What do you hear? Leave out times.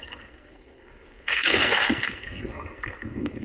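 Shallow floodwater splashing and sloshing around a bamboo plunge-basket fish trap as hands grope inside it for fish.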